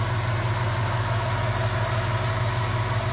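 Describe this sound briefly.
1970 Jeep Wagoneer's Buick 350 Dauntless V8 idling steadily.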